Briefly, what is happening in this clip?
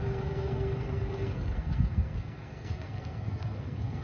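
Steady low engine rumble of vehicles in city traffic.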